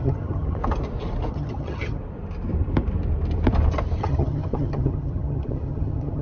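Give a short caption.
Road and engine noise inside a moving car's cabin: a steady low rumble, with scattered light clicks and rattles.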